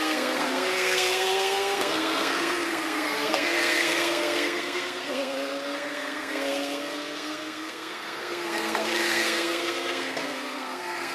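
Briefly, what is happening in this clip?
Porsche 911 GT3 Cup (Type 992) race cars' naturally aspirated flat-six engines at full throttle.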